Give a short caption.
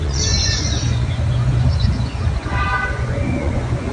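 Common ravens giving scattered short harsh calls while mobbing a perched Eurasian eagle-owl, over a steady low rumble.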